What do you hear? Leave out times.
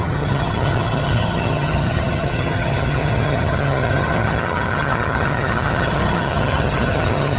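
Heavy trucks' diesel engines running as they drive slowly past.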